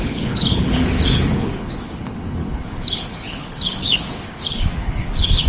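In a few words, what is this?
thunder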